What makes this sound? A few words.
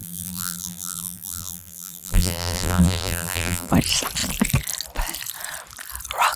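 popping candy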